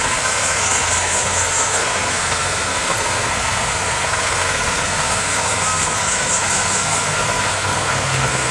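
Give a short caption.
Small waterfall pouring and splashing over rocks, a steady rush of water.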